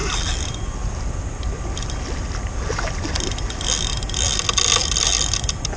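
Spinning fishing reel clicking while a fish pulls on the bent rod. The clicks turn into a dense rattling run about three and a half seconds in, over a low steady rumble.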